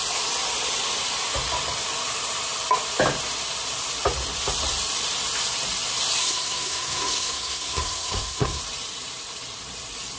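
Crushed tomatoes sizzling in a hot pan of onions and garlic sautéing in oil, stirred with a wooden spoon that knocks against the pan now and then. The sizzle eases a little near the end.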